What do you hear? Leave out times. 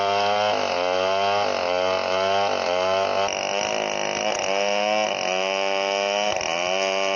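Two-stroke chainsaw running at full throttle under load, cutting lengthwise through a large log.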